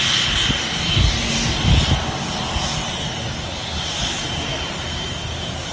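Business jet's engines running at taxi power, a steady jet whine with a constant high tone. A couple of low rumbles come about a half and one and a half seconds in.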